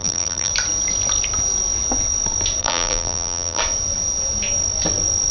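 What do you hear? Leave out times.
Papaya slices being rubbed and swished by hand in a steel bowl of water, with small splashes and drips at irregular moments. A steady high-pitched tone runs under it.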